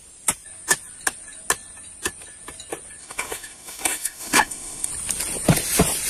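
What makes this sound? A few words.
hoe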